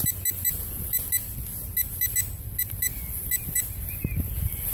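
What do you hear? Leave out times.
Handheld metal-detecting pinpointer beeping as its probe is worked through loose soil in the dig hole, signalling a metal target. The short high beeps come singly and in quick runs, faster as the probe nears the target. Soft scraping of soil and gloved hands sits beneath.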